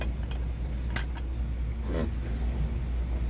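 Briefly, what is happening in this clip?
Pressed red grape juice trickling in a thin stream from a manual basket wine press's spout into an enamel mug, over a steady low rumble.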